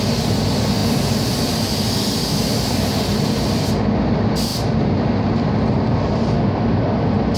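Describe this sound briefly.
Gravity-feed automotive paint spray gun hissing as it sprays.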